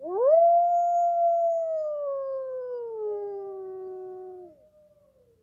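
A wolf howling as a timer alarm: one long howl that rises quickly, then slides slowly down in pitch over about four seconds, with a fainter second howl overlapping near its end.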